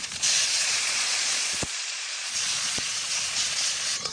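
Water poured into a hot kadai of dry tuna pieces frying in spice paste, hitting the hot oil with a loud, steady hissing sizzle that starts suddenly about half a second in.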